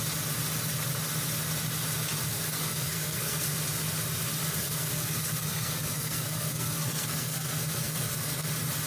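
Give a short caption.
Barbecue-glazed chicken drumsticks sizzling in a hot air fryer basket: a steady hiss over a low, even hum.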